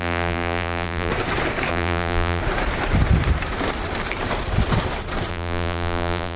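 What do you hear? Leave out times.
A large flock of domestic pigeons cooing together, over a dense rush of flapping wings as many fly about.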